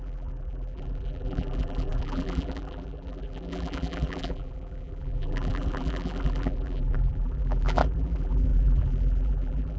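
Domestic sewing machine sewing a basting stitch through layered fabric, running in short runs that stop and start, with a sharp click about eight seconds in.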